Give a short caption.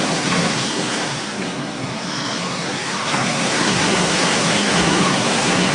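Ocean surf breaking and washing up a sandy beach, a steady hiss of water that swells and eases with each wave.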